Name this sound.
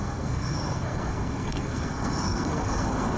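cricket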